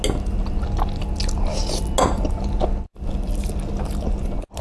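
Close-miked eating sounds: spicy Korean instant noodles slurped and chewed, with wet mouth clicks and one sharp, loud click about two seconds in. The sound cuts out briefly twice.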